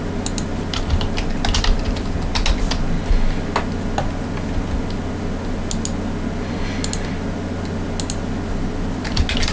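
Typing on a computer keyboard: short, irregular runs of keystrokes with brief pauses between words.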